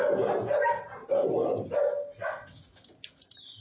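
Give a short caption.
Shelter dogs barking.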